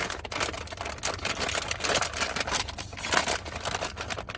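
Chip bag crinkling and rustling as it is pulled and torn open by hand: a dense, continuous crackle.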